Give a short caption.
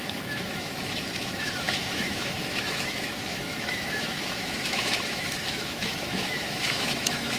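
Distant motorboat engine droning steadily across the water over a soft wash of wind and water noise.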